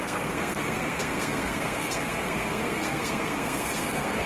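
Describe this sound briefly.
Steady roar of the air inside a large exhibition hall, with a few faint ticks over it.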